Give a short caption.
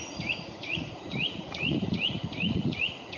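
Eurasian nuthatch calling loudly.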